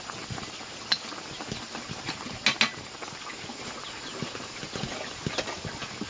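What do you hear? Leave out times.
Noodle soup boiling in a large metal wok, a steady bubbling hiss, with scattered clicks and knocks of a metal ladle against the wok and a ceramic bowl as the soup is served.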